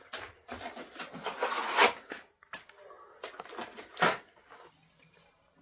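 Wet plaster being slapped and smeared by hand onto a cinder-block wall: a run of rough scraping strokes, the loudest about two seconds in and again just after four seconds, stopping about five seconds in.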